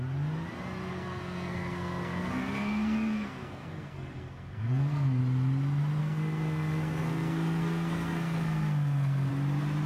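Toyota Land Cruiser engine revving hard under load as the truck pushes through deep mud on oversized mud tires. The revs build and hold, ease off about three and a half seconds in, then climb sharply again a second later and stay high, with mud and water spraying off the spinning tires.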